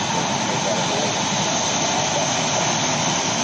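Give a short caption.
Fire crew trucks driving slowly past in a procession: a steady wash of engine and road noise, with a steady high buzz over it.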